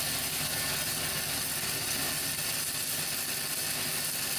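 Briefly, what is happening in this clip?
Electric arc discharging from an electrode tip into salted water, giving a continuous rapid crackle that stays steady in level throughout.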